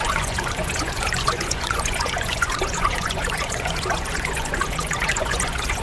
Recording of a very small stream inside the woods. This rivulet has no name, as it's so small ! But there's an impressive basin, probably because of the agricultural runoff.
Chaumont-Gistoux, Belgium, 15 August 2016, 17:30